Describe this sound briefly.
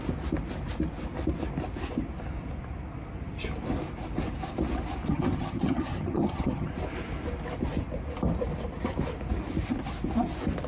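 Cream being rubbed into the leather lining inside a dress shoe: soft, irregular rubbing and scuffing on leather, with scattered light knocks and clicks as the shoe is handled.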